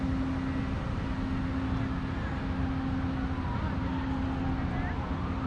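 Amtrak Silver Star passenger train at the station platform: a steady low rumble with a constant hum.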